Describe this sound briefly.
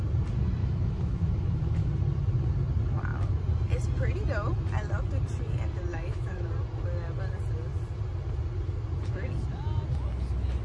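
Steady low rumble of a car's engine and tyres, heard from inside the cabin while the car drives slowly along a town street.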